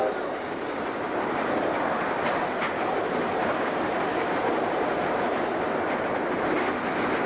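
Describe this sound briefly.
Cab noise of North British-built Victorian Railways R class 4-6-4 steam locomotive R 707 running under way: a steady, loud din of the locomotive working and the train rolling on the track, heard inside the cab, with faint scattered clicks.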